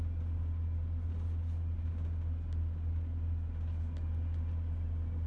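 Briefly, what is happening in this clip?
Alexander Dennis Enviro200 MMC diesel bus heard from inside the passenger saloon: a steady, loud low engine drone with occasional faint rattles and clicks.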